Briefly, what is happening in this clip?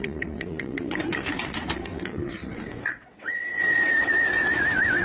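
A flock of domestic pigeons cooing, with many short clicks and wing flutters.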